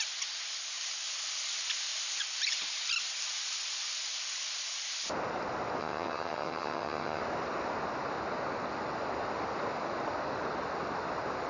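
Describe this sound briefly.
Water rushing over a small rocky cascade in a stream.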